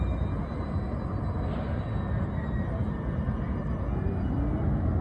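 Union Pacific passenger train backing slowly past, a steady low rumble without distinct clanks or horn.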